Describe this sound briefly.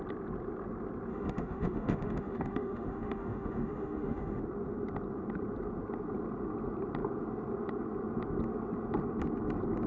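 Bicycle riding along a woodland path.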